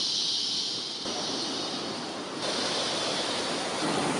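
Steady rush of river water running over rocks in rapids, a constant noise with a high hiss on top that shifts slightly between shots.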